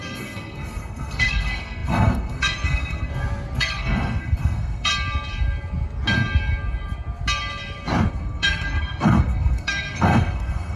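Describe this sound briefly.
Steam locomotive pulling away.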